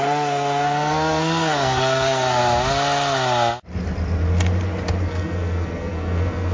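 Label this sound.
chainsaw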